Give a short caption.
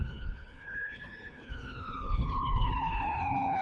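Wailing siren on a passing fire truck. It climbs, slides slowly down.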